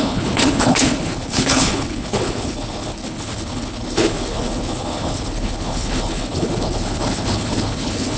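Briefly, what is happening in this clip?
Automatic radial component insertion machine running: quick, irregular mechanical clicks and clacks over a steady machine hum.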